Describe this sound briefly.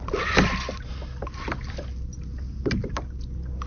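Small waves slapping and lapping against a kayak hull.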